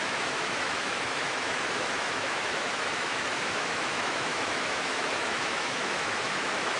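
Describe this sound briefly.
Steady rush of water from a small mountain stream and waterfall spilling over rocks.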